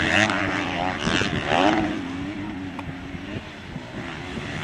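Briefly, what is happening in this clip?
Motocross bike engines revving hard on the track.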